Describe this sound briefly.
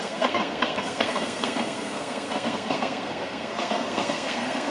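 JR container freight train rolling past.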